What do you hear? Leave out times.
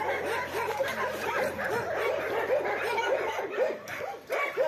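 Dogs whining and yelping, many short high squeals overlapping without a break.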